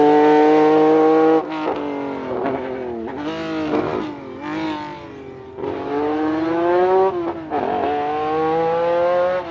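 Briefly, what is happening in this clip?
Lancia Stratos Gr.4 rally car's Ferrari Dino 246 V6 accelerating hard, the pitch climbing in each gear and dropping back at every upshift.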